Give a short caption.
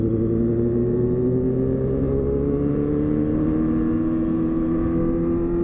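Motorcycle engine running steadily under way.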